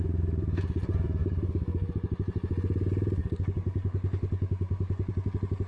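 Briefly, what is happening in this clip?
KAYO TD125 dirt bike's 125cc single-cylinder four-stroke engine being ridden, putting along at low speed.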